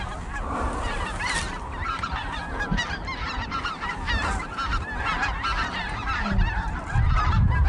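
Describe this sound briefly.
A large flock of snow geese calling all at once: a dense, continuous chatter of high, overlapping yelps.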